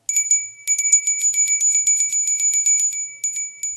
Es la típica campanilla que podemos utilizar para llamar a comer.
Typical bell that can be used for many occasions.
Campana, Ring, Small, bell, Campanilla